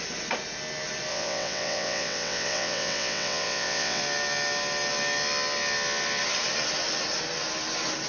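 Dump truck's electric cab-tilt pump motor running steadily with a whine as it slowly raises the cab. A single click about half a second in.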